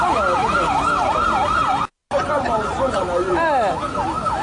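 Emergency-vehicle siren on a fast yelp, rising and falling about three to four times a second, over street noise. The sound cuts out completely for a moment about two seconds in, then the siren carries on.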